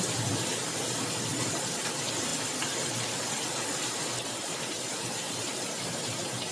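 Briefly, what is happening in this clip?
Heavy rain pouring steadily in a windy storm.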